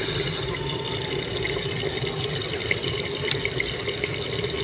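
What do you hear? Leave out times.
Beef curry simmering in a clay pot on a wood-fired stove, a steady bubbling of the liquid.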